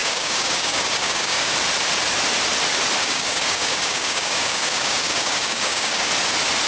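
Steady rushing of a small stream's flowing water, with one faint click near the end.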